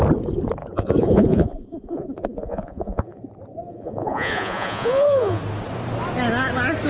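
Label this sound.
water splash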